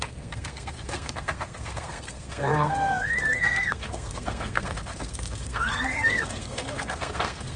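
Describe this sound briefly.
Domestic geese calling while they feed: a series of short, arched calls.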